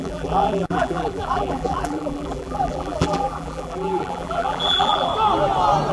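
Several distant voices shouting and calling across a football pitch during play, overlapping one another. A single sharp knock comes about two and a half seconds in, and a brief high whistle sounds about four and a half seconds in.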